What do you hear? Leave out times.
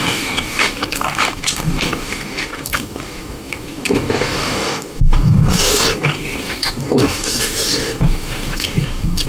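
Close-miked chewing and biting of soft dumplings, with steady small wet mouth clicks and smacks.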